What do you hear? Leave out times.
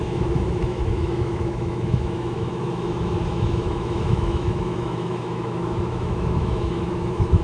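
A steady low mechanical hum.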